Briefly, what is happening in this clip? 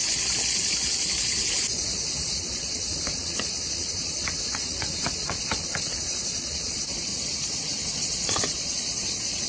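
Dense, steady high-pitched insect chorus.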